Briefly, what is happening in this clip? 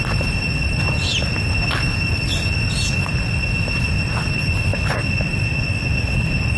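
Steady high-pitched insect drone, with a few short ticks and brief chirps scattered through it.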